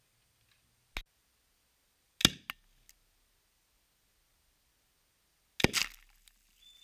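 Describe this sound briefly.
Four sharp bangs of one-litre plastic soda bottles loaded with dry ice bursting as they are shot.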